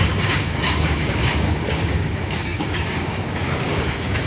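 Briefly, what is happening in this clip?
Goods train wagons rolling slowly past, with a steady low rumble and irregular clacks as the wheels cross the rail joints.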